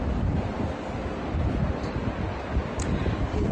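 Wind buffeting the microphone: a low, uneven rumble with a faint rustle above it.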